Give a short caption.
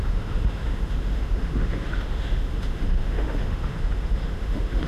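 Kayak paddle strokes dipping and splashing in calm lagoon water, under a steady rumble of wind on the microphone, with a few louder gusts.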